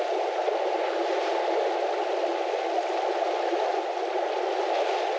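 Steady, muffled rush of wind and sea noise aboard a sailing yacht under way.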